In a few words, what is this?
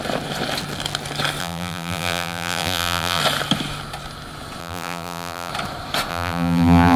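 vehicle engine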